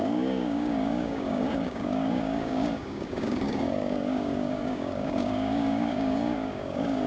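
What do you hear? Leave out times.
Husqvarna 300 two-stroke dirt bike engine running under load on a rocky trail, the revs rising and falling again and again with the throttle.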